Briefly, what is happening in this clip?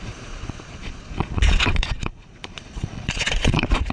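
Surf washing on the beach as a steady hiss.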